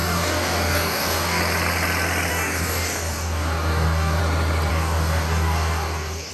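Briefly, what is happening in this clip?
International Harvester 5088 tractor's 7.1-litre turbocharged six-cylinder diesel running steadily under load while pulling a five-bottom moldboard plow, with a strong low hum.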